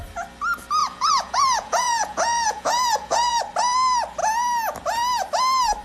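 A young animal crying over and over in high, arching whimpers, about three a second, growing louder over the first second and then keeping an even pace.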